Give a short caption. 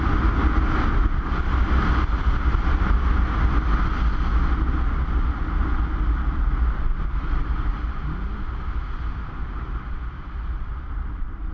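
Wind buffeting a GoPro's microphone on a fast run down a ski piste, a heavy low rumble.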